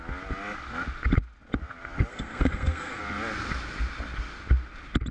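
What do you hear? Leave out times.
Off-road motorcycle engine revving up and down on a rough trail.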